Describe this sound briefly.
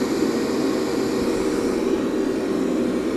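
Xiaomi robot vacuum cleaner running on a carpet: a steady whir of its suction fan over a low hum.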